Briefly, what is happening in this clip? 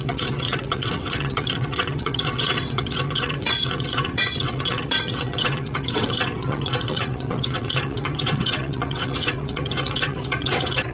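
Hydraulic bottle jack being pumped by hand with a steel bar, pressing against the inside of a road roller's steel wheel rim: rapid, irregular metallic clicks and clinks over a steady low machine hum.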